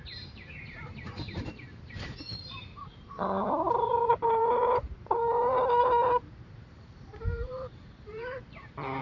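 Chickens clucking softly, with two loud drawn-out calls in the middle, the first sweeping up at its start, and another loud call beginning near the end.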